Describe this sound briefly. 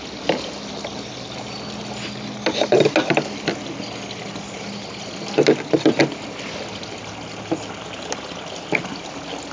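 Small plastic wiring connectors and their cables being handled and pushed together, with clicking and rustling in a few short bursts over a steady low hiss.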